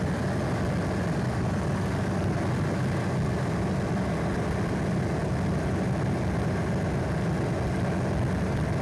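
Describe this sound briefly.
Light propeller airplane's piston engine and propeller droning steadily at cruise power, heard from inside the cockpit, with a steady rush of air over the airframe.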